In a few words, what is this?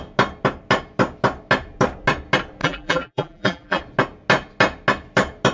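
hammer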